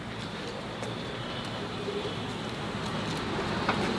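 Steady background noise of road traffic, growing slightly louder near the end, with a single sharp click just before the end.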